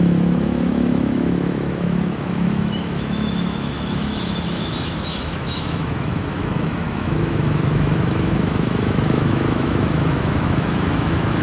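Steady road traffic, with cars and motorcycles running past in a continuous low rumble.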